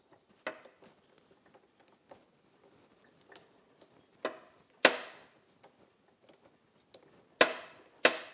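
Sharp metal clicks with a short ring as a brass part is threaded by hand with a die in a die stock, the lathe chuck turned by hand against it. The clicks are scattered, and the loudest come in two pairs about half a second apart, about four and a half and seven and a half seconds in.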